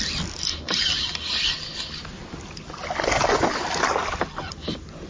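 Scraping and rubbing handling noise on a kayak, with short knocks and light water splashes, as a small bass is reeled in and grabbed. The noise is loudest a little past the middle.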